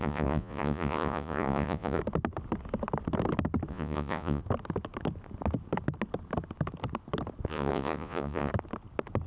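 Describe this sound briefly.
Rain pelting a plastic bag wrapped over the camera: a dense, irregular patter of drops smacking the plastic.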